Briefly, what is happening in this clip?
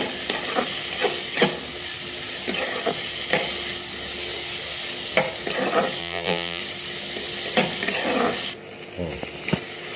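Boiled potatoes and peas sizzling in oil in an aluminium kadai while a metal spatula stirs them, scraping and clinking against the pan at irregular moments.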